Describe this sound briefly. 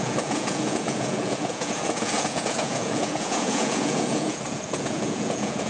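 Metre-gauge passenger coach running at speed, heard through its open door: a steady rumble and clatter of wheels on the track.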